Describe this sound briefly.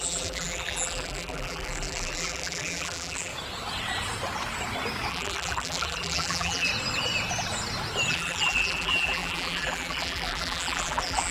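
Spring woodland bird chorus: many birds singing and calling throughout, over a steady faint hiss.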